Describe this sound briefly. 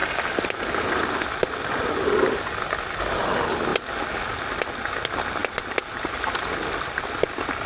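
Meat frying in a pan over a campfire: a steady sizzle with scattered sharp pops.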